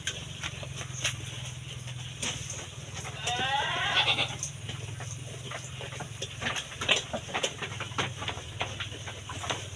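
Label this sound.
sheep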